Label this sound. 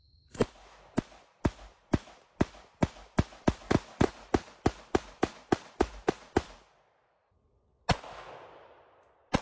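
pistol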